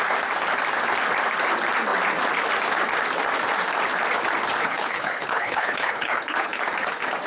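A roomful of people applauding steadily, a dense patter of many hands clapping at once, for a speech that has just ended.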